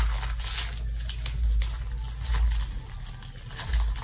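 Foil wrapper of a Pokémon trading-card booster pack crinkling in irregular bursts as it is torn open and handled.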